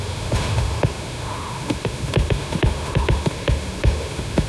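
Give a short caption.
Stylus tip tapping on a tablet's glass screen during handwriting.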